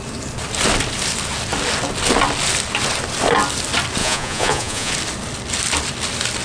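Beef sizzling on a double-layered cast-iron grill plate over charcoal, a steady hiss broken by about five sharp clicks or knocks, the loudest about three and a half seconds in.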